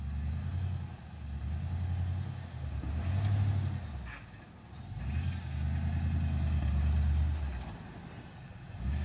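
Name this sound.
jeep engine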